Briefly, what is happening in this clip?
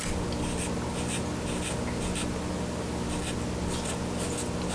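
Sharpie felt-tip marker drawing on card stock: faint scratchy squeaks of many short, quick strokes as small pointed teeth are inked in one after another.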